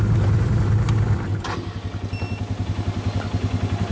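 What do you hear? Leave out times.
ATV engine running through a deep water crossing.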